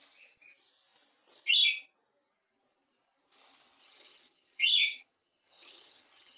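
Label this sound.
bulbul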